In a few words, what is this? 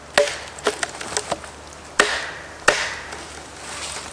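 axe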